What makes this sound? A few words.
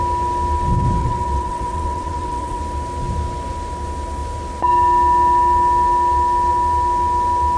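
singing bowl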